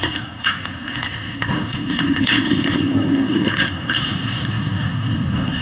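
A string of sharp clicks and light taps from a Sanrenmu 4079 folding pocket knife being handled on a wooden table alongside a sheet of paper. The loudest click comes about two and a half seconds in, and the clicks thin out after about four seconds.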